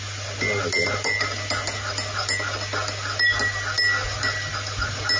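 Metal teaspoon clinking against the inside of a ceramic mug while stirring coffee. The sharp, ringing clinks start about half a second in and come about three a second.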